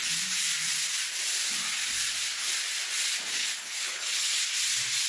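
Sandpaper rubbed by hand over dried wall putty, a steady scratchy hiss from quick back-and-forth strokes.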